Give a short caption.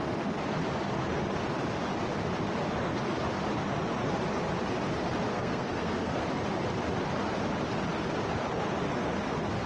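Rushing water, steady and unbroken.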